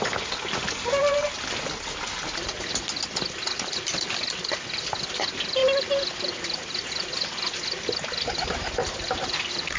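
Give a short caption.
Puppies eating cooked rice from a bamboo trough: wet chewing and lapping over a steady crackly hiss.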